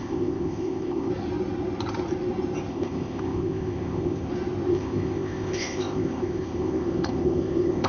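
Steady, loud roar of a hawker stall's wok station over a lit gas burner. A metal ladle clinks against the wok now and then, with a few quick clinks near the end.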